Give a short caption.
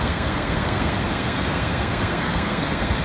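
Steady, even rushing noise of a large waterfall's falling water.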